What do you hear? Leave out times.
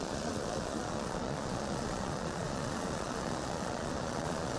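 Fast-flowing muddy floodwater rushing in a swollen river.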